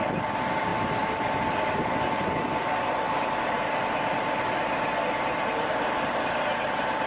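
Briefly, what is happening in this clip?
Machinery running steadily, with a constant high-pitched whine over a dense hum.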